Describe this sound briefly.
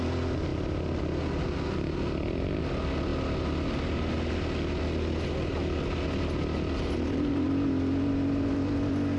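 Four-stroke dirt bike engine running as the bike rides along a dirt track.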